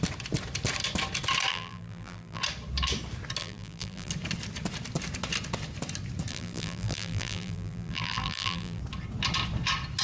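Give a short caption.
Hand ratchet on a long socket extension clicking in short runs while the main bearing cap bolts of an engine block are run down, with metal tools clinking in between.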